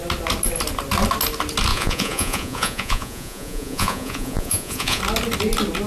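Computer keyboard typing: irregular quick keystrokes, with a brief lull about midway.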